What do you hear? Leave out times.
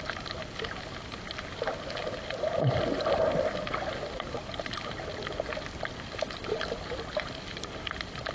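Muffled underwater ambience heard through a camera's waterproof housing: a faint steady wash with scattered sharp clicks, and three stronger swooshes of moving water spread through.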